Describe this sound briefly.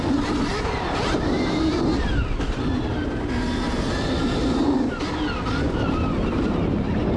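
Stark VARG electric dirt bike's motor whining, its pitch rising and falling over and over as the throttle is worked, over a steady rushing noise, heard from a chin-mounted helmet camera.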